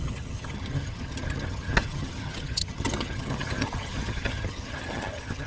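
Mountain bike rolling on a dirt trail: wind rumble on the microphone that drops away about half a second in, then tyre noise with scattered sharp clicks and rattles from the bike.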